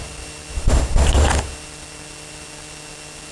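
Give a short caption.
Close knocks and scuffs from handling a handheld camera while walking with it.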